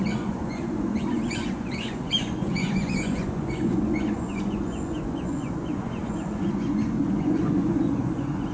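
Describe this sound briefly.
Ducks quacking on the water.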